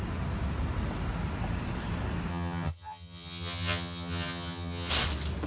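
Street ambience with a steady low rumble, which cuts off suddenly about three seconds in; then plastic produce packaging rustling and crackling as it is handled.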